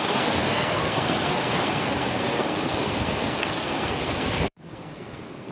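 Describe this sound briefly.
Sea surf washing over and breaking against shore rocks, a steady rushing noise.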